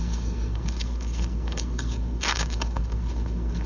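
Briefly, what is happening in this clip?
Brief sharp crinkles of a plastic penny sleeve as a trading card is slid into it.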